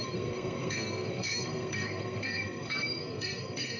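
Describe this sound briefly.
Hand hammer striking a hot steel bar, a piece of bicycle kickstand, on a steel anvil to rework an L-bend. Each blow rings with a high metallic tone.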